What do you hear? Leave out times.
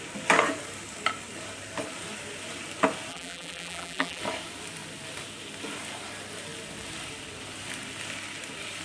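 Wooden spatula stirring and tossing fried potato strips in a thickening chilli sauce in a nonstick pan, over a steady sizzle.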